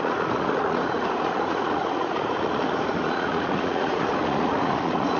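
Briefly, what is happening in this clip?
Class 37 diesel locomotive's English Electric V12 engine working hard at the head of the train, mixed with the coaches' wheels running on the rails and wind rushing past an open coach window. The sound is loud and steady throughout.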